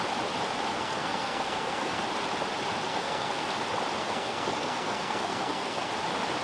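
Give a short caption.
Fast-flowing stream rushing and churning over rocks and boulders: a steady, unbroken roar of water.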